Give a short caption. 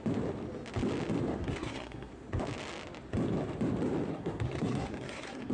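Aerial fireworks shells going off in quick succession.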